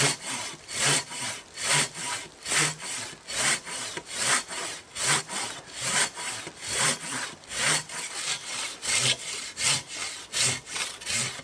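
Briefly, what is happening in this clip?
Silky Katana Boy folding saw cutting through a living maple trunk.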